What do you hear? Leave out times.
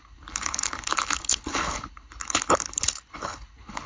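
Hands squeezing and kneading an air-puffed clear crunch slime with crunchy block bits, giving repeated bursts of crunching and crackling.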